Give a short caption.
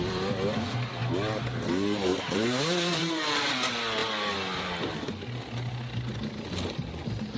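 Dirt bike engines revving hard on a steep hill climb, their pitch surging up and falling back again and again as the riders fight for grip. The sound changes abruptly a few times as different bikes are heard.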